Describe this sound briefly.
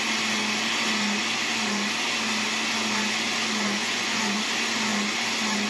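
Multilaser Multi Home Multiturbo 650 W blender running steadily, its blades churning a thick mix of fruit, milk and oats in the plastic jar. A slight regular throb runs through the motor's hum.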